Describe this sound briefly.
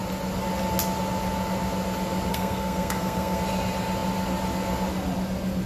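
Steady machine hum with a low drone and a higher whine.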